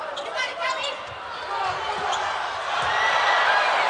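Sharp smacks of a volleyball being served and played during a rally, over indoor arena crowd noise that swells toward the end.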